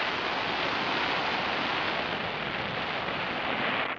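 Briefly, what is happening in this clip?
Wind rushing over the camera microphone of a paramotor pilot gliding low to land.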